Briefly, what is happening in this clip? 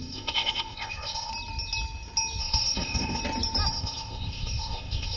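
A herd of goats bleating as they walk past, with a steady ringing tone running under the calls.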